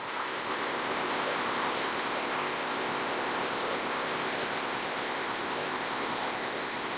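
Whitewater rapids of a river waterfall, a steady, loud rushing of water pouring over rock ledges. Right at the start a brief high-pitched call rises and falls.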